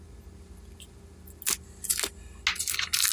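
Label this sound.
slime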